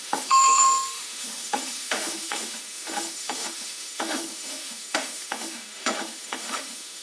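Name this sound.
stirring pan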